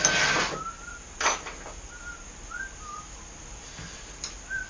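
Rattling and scraping of a motorcycle drive chain being worked off its sprockets, loudest in the first half-second and again about one and a half seconds in. Short high chirps or squeaks come every half-second or so between.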